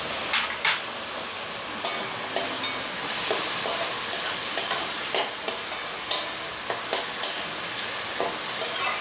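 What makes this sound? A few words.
frying food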